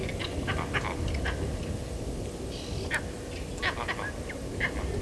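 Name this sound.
vervet monkey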